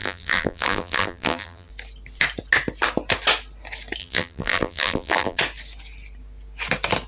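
A deck of tarot cards being shuffled and handled: sharp card clicks and flicks in quick runs of several, with short pauses between.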